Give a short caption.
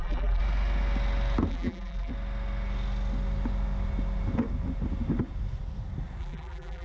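Crane's engine running steadily while the climber hangs from its hook.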